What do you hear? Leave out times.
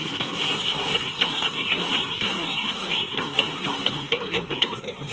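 Pedal-driven drum paddy thresher running: the spinning drum rattles and whirs continuously as rice bundles are held against it, with grain and straw spattering off the drum and its cover.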